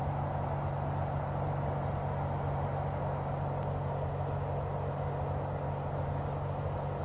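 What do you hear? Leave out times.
Cockpit noise of a light aircraft in cruise: the Corvair 3.0 air-cooled flat-six and propeller drone steadily, with airflow hiss and a thin, steady high whine over the top.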